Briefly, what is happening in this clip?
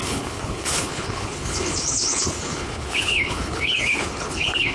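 A songbird calling.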